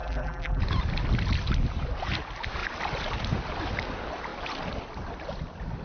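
Wind buffeting the microphone over lake water splashing and slapping against a kayak's hull as it moves under sail. The sound is a steady rush with many small splashes scattered through it.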